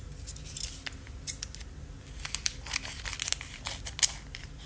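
Scissors cutting open a snack-bar wrapper: a string of small snips and crinkles of the wrapper.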